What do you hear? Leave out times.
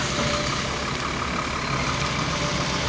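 JCB JS235 long-reach tracked excavator's diesel engine running steadily as it works.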